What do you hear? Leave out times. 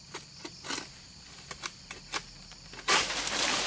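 Steady high chirring of insects, with scattered clicks and rustles from an egrek, a long-pole harvesting sickle, working among the fronds of an oil palm crown.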